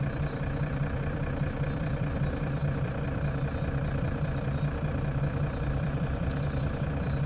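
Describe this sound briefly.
Mercedes-Benz Citaro city bus engine idling steadily with the bus at a standstill.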